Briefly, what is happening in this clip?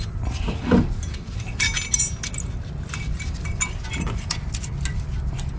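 Light metallic clicks and clinks of steel brake anti-rattle clips being handled and snapped into a caliper bracket, scattered and irregular, over a steady low rumble.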